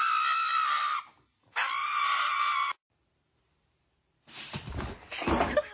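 Pug screaming in protest: two long, high-pitched wailing cries. After a pause, a run of thumps and scuffling.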